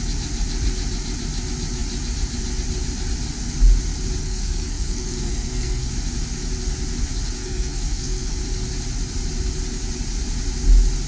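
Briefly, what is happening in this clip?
Laser engraver with a rotary attachment running while engraving a glass: a steady machine hum and rumble.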